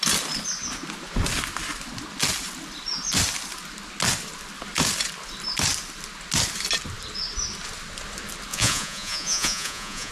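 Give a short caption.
A blade chopping into wood.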